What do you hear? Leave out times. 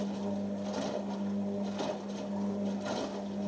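Beko WM6103 washing machine turning its drum during the wash: a steady motor hum.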